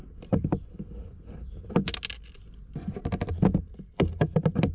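Plastic push clips on a Smart Fortwo dashboard trim panel being prised out with a flat metal tool: a string of sharp clicks and knocks, bunched around two seconds in and coming thick and fast near the end.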